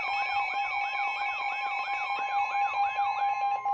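Several NOAA weather alert radios sounding their alarms together for a tornado warning. Steady alert tones run under a repeating rising-and-falling siren sweep, about three sweeps a second. The sweep stops shortly before the end, leaving one steady tone.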